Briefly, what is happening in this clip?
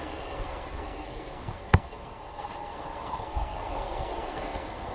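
Steady outdoor noise of road traffic.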